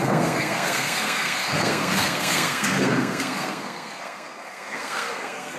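Several radio-controlled cars racing on a carpet track, their motors and tyres swelling and fading as the cars accelerate and pass.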